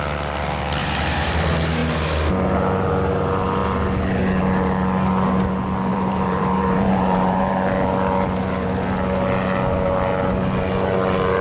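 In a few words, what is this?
airplane engine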